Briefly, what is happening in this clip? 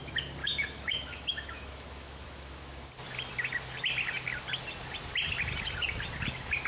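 Bulbuls calling in repeated bouts of short, quick chirpy notes: a caged decoy bulbul and wild territorial bulbuls answering each other back and forth, with short pauses between bouts.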